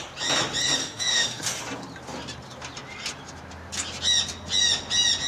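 Sulphur-crested cockatoo giving short, high, repeated calls: three in quick succession about half a second in, then four more from about four seconds in.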